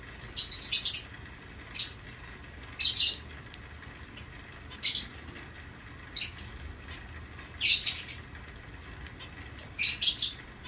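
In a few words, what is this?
finch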